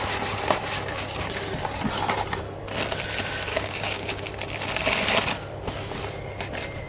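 Paper napkins rustling and a plastic-wrapped napkin pack crinkling as they are handled, a busy run of small rustles and scrapes.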